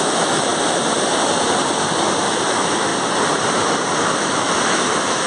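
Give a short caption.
Steady rush of a fast-flowing waterfall stream, an even hiss of water that does not let up.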